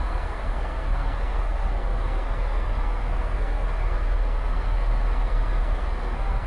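Steady cabin noise of an Airbus EC130 T2 helicopter in cruise flight: its turbine engine and rotors heard from inside the cockpit as an even low rumble with a hiss over it.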